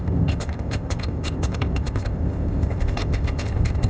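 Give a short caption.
Light, irregular metallic clicks and ticks of hand tools and exhaust-bolt hardware being handled, over a steady low rumble.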